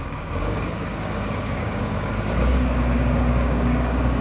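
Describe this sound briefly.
Diesel engine of a Foton wheel loader running as the machine drives about, its engine speed changing several times.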